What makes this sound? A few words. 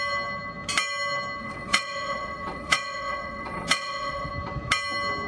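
crossing bell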